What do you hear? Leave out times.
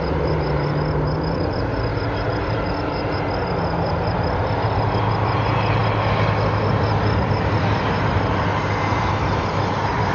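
Airbus A320neo jet engines heard at a distance.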